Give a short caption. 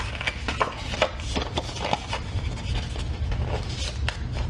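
Cardstock being folded by hand along its score lines and creased: faint, scattered crackles and rustles of the card.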